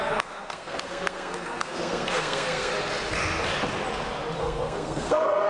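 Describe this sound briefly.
Indistinct voices echoing in a large sports hall.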